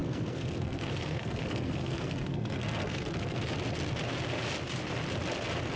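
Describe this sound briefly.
Heavy rain pelting a moving car, heard from inside the closed cabin over a steady low road and engine rumble. The rain is driven by a tornadic storm's rear-flank downdraft.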